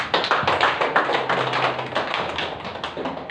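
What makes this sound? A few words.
applause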